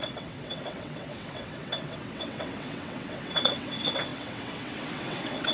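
A clear jar lying on its side clinks and knocks against concrete as a cat noses and paws at it to get a treat out. The knocks are short and scattered, with the loudest few about three and a half to four seconds in.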